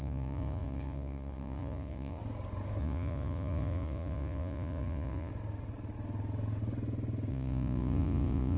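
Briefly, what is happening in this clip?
Yamaha TW200's single-cylinder four-stroke engine running as the motorcycle rides along a dirt trail, heard from on the bike.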